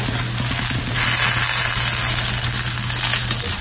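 Dosa sizzling on a hot nonstick pan as it is folded over and pressed down with a slotted spatula; the sizzle swells about a second in. A steady low hum runs underneath and stops just before the end.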